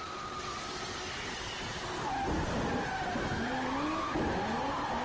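Drift cars sliding with their tyres skidding and squealing, loud, while the engines rev hard; from about halfway the engine pitch rises and falls over and over as the drivers work the throttle through the slide.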